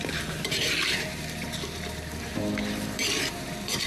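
Spiced chicken masala being stirred in a clay kadai, the ladle scraping through it in a few strokes while it sizzles in the pot.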